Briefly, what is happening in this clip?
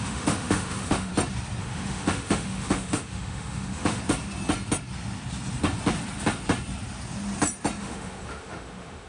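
Diesel locomotive of a passenger train approaching and passing.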